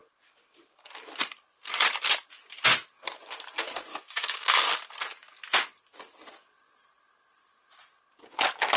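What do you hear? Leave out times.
Packaging being handled as parts of a CNC router kit are pulled from a foam insert.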